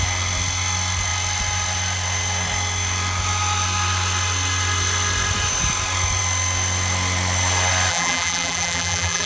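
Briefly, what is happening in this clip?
Radio-controlled model helicopter hovering and flying low: a steady rotor hum with a thin, high-pitched whine over it.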